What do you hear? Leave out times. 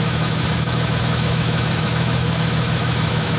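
Holden Statesman's 3.8-litre V6 idling steadily.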